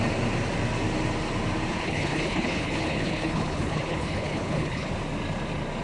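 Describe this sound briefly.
Scania P410 truck's diesel engine idling steadily at about 600 rpm, heard from inside the cab.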